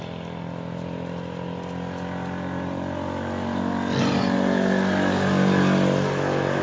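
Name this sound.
vehicle engine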